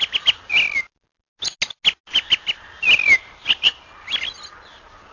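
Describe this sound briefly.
Bird chirps and tweets with quick falling whistles, coming in clusters.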